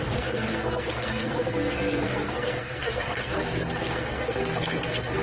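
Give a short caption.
Water churning and gurgling steadily inside a clear plastic drink-dispenser fountain, stirred into a vortex by a submersible pump with gas bubbling up through it.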